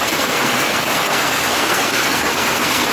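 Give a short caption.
Hailstorm: hail and heavy rain falling hard, a loud, steady, dense noise.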